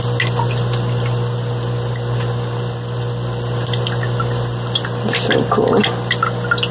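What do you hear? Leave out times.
Water dripping and trickling from a rock waterfall filter in a water-bottomed enclosure, as scattered light drips over a steady low hum.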